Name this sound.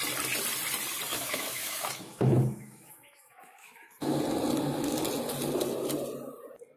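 pouring water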